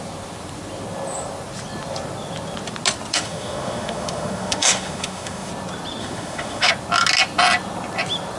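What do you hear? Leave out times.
A few sharp metal clicks and a brief clatter from a hurricane oil lantern being handled as it is lit.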